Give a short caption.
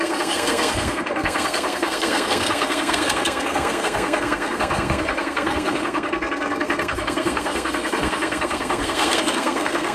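Belt-driven wood lathe running while a long gouge cuts into a spinning coconut palm log, giving a steady scraping cut over the hum of the lathe.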